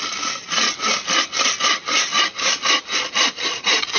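Handmade wooden folding bow saw, its blade held tight by a twisted cord, cutting a wooden stick with quick, even back-and-forth strokes, about four a second.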